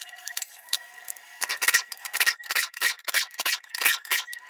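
Air wrench run in quick short bursts, about three a second, on the bolts of a Toyota CVT transmission's oil pump.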